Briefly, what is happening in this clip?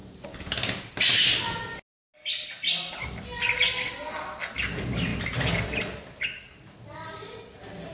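Budgerigars chirping: short, sharp calls now and then.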